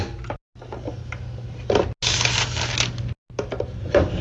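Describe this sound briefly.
Unboxing handling noises: cardboard box flaps and packaging rustling in several short bursts, with sharp clicks and taps as the hard plastic shell of a Hello Kitty waffle maker is handled and its lid opened.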